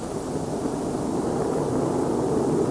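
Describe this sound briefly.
Jet aircraft in flight, the B-52 mothership carrying the X-15: a steady roar of engines and rushing air that slowly grows louder.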